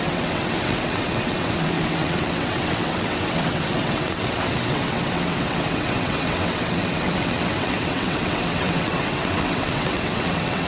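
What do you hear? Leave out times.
Wohlenberg 137 paper cutting line running: steady machine noise with a constant low hum.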